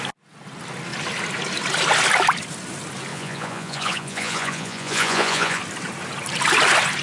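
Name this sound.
water splashing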